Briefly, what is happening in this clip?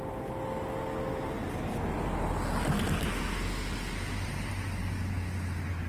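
Distant locomotive air horn of an approaching Amtrak Vermonter sounding for a grade crossing.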